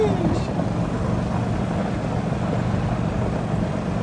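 A gas-engine Club Car golf cart's engine running steadily as the cart drives along.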